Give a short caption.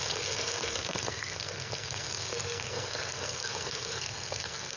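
Chopped onions and vegetables sizzling in hot oil in a large metal pot as they are stirred with a metal ladle, with a few light clicks of the ladle against the pot.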